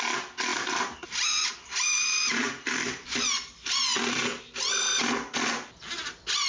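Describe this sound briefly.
Cordless drill-driver driving screws in short trigger bursts, its motor whine wavering in pitch and cutting off sharply after each one, about twenty times in a row.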